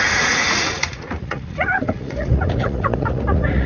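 A run of short, repeated bird calls, clucking-like, over a low rumble, starting just under two seconds in. A single click comes about a second in.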